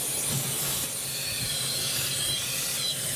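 Wet/dry shop vacuum running steadily, sucking up loose soap-scale debris from the bottom of a washing machine tub; its hum cuts off at the very end.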